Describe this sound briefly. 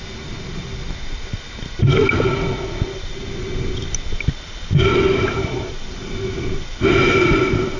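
Muffled, irregular knocks and low rumbling of water and handling, heard through an underwater camera's housing.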